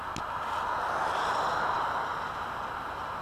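A single sharp click about half a second in, then a steady rushing noise that swells over the next second and holds.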